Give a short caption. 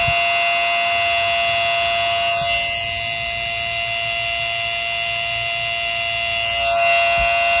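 Vevor 1/10 HP 115 V water transfer pump running with a steady electric whine under load, with water from the hose spraying onto grass.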